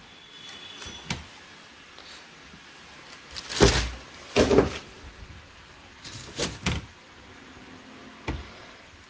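Hard plastic lid and spin cover of a semi-automatic washing machine being opened and handled: a handful of sharp plastic knocks and clunks, the loudest about three and a half and four and a half seconds in, with quieter handling between.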